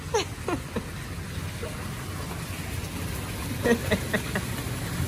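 Steady background hiss with a few brief, faint voices.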